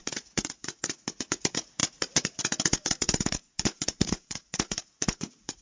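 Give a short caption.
Fireworks display.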